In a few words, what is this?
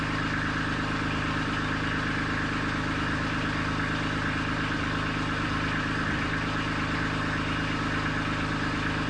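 tractor engine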